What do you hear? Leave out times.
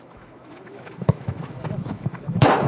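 Outdoor youth football match.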